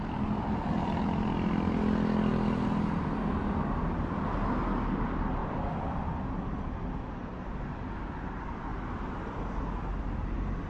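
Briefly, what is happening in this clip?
Street traffic.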